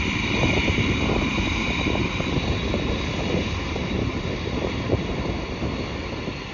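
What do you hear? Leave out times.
UPS Boeing 767 freighter's twin jet engines running as the aircraft rolls past on the ground.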